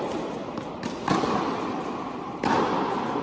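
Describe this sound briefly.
Tennis rally on an indoor hard court: a ball struck by rackets and bouncing.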